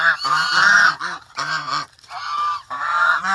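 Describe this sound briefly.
A flock of domestic geese honking and calling over one another while feeding.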